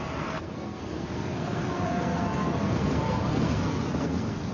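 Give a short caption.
Harley-Davidson motorcycles' V-twin engines running as the bikes ride past.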